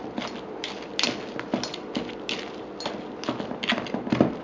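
Utensil stirring a thick ground-pork stuffing mixture in a large bowl: irregular scrapes and clicks against the bowl. The sound cuts off abruptly near the end.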